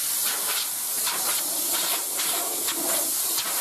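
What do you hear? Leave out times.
Compressed-air blow gun hissing steadily as it blows dust off a sanded, primed car body before painting.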